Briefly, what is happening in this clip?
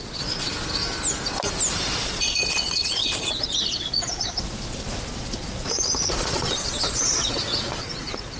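Birds chirping in the background, with scattered sharp clicks and knocks of handling on metal trays and bowls.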